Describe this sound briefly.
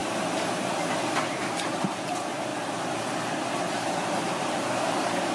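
Steady background noise with a few light clicks and scrapes from a knife scaling a red snapper on a plastic cutting board.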